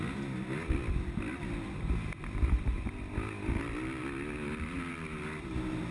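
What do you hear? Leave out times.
Race quad's engine revving up and falling away over and over as it accelerates, shifts and backs off through the corners. It is heard from the rider's helmet, with steady wind rush and frequent knocks from the bumps.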